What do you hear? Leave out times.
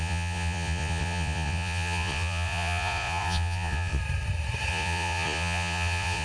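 Motorboat running close to a waterfall.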